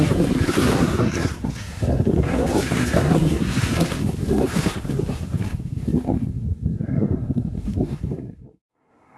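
Loud wind noise on the microphone mixed with scraping and rustling of a person crawling through a tight rock crawlway; it cuts off suddenly near the end.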